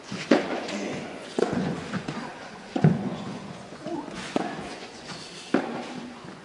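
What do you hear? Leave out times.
A long touchtennis rally.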